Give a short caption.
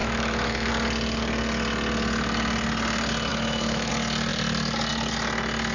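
Wood chipper's engine running steadily, with an even, unbroken drone.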